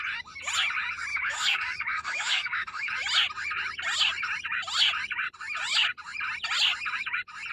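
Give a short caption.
Grey francolin calling: a loud, fast run of repeated rising call notes.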